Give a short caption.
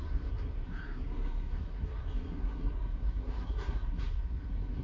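Double-decker bus heard from the upper deck: the diesel engine running with a steady low rumble and road noise, and small rattles and clicks from the body.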